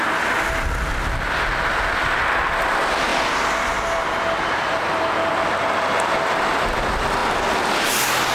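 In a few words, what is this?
jet engine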